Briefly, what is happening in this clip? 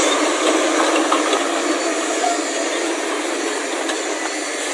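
Tata tipper truck driving away over a rough dirt track, its engine running and its body rattling, growing slightly fainter as it pulls away.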